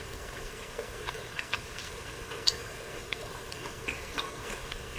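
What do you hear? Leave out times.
Eating noises at a table: chopsticks clicking against ceramic bowls, with chewing and a couple of short slurps of udon noodles.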